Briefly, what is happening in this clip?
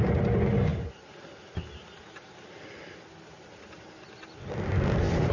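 Cabin drive noise of a VAZ-2120 Nadezhda on a dirt track: a steady low engine and road drone with the hum of its Forward Professional 139 mud tyres, which the occupants find much quieter than the VLI-5 tyres it had before.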